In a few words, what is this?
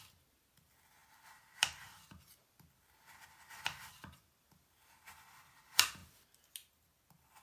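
knife chopping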